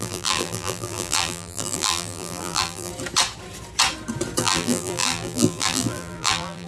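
Wire whisk beating cake batter in a stainless steel bowl, its wires clicking sharply against the metal side about three times every two seconds.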